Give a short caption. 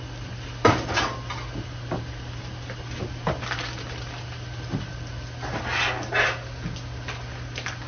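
Metal spatulas scraping across a steel flat-top griddle as tater tots are tossed.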